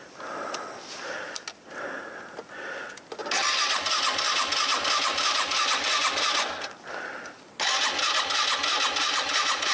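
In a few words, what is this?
motorcycle starter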